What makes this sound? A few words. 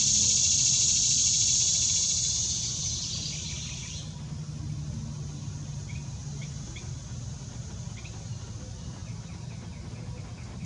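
insect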